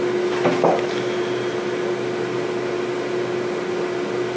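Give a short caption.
A man stirring in a wooden chair at a table.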